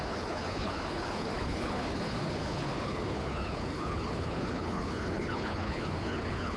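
Steady wash of sea and wind, with the low, steady diesel hum of a receding High Speed Train's Class 43 power cars underneath.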